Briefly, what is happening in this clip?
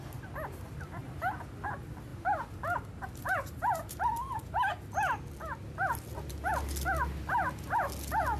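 Newborn puppies squeaking and whimpering as they nurse.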